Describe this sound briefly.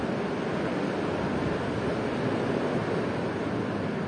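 Steady rush of ocean surf washing on the shore.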